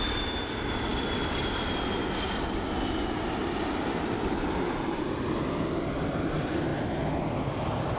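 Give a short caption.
Large airplane passing close by as it comes in to land.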